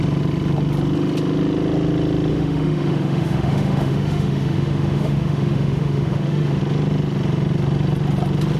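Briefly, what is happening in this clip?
Motorcycle engine running steadily under way.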